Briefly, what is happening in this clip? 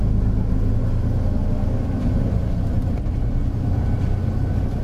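Hino P11C straight-six diesel of a 2001 Hino Blue Ribbon City non-step city bus running under way, heard from inside the cabin. A deep steady rumble, with the engine note drifting gently up and down as the bus drives. A half-open window lets the engine sound in directly.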